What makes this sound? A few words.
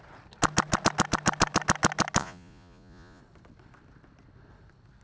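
paintball marker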